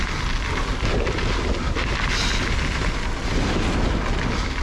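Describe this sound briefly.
Continuous wind buffeting on the microphone and the rumble of a Canyon Spectral mountain bike riding fast over bike-park dirt, with scattered sharp clicks and rattles from the bike.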